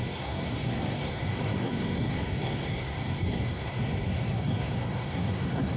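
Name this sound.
jet engine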